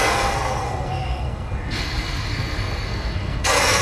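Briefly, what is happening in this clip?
A woman's forceful 'dragon breath' breathing through the mouth.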